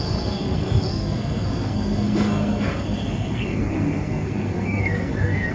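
Outdoor garden ambience: a steady low hum under faint insect and bird calls, with a wavering call falling slowly in pitch near the end.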